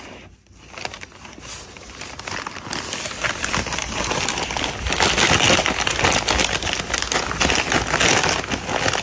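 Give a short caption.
Wrapping paper crinkling and tearing as a dog works at a wrapped gift with its mouth and paws.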